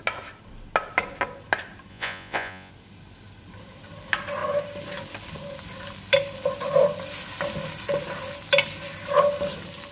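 Chopped onion going into a stainless steel pot and stirred with a wooden spatula. Quick taps of the spatula come first, then scraping strokes against the pan as the onion starts to sizzle in the oil, the sizzle growing louder in the second half.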